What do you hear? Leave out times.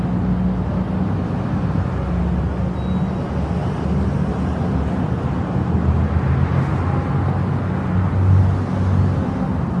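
Metro platform ambience.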